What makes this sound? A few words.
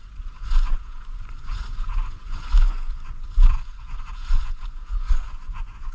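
footsteps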